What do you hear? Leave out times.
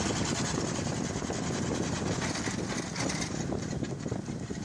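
A 1995 Ford F-150 pickup's engine idling steadily.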